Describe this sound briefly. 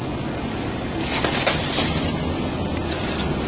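Handling noise of a handheld camera: low rustling and rubbing.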